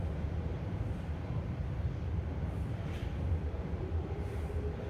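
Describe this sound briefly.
Toronto Rocket subway train (Bombardier-built) running at speed through a tunnel, heard from inside the car: a steady, loud rumble of wheels on rail.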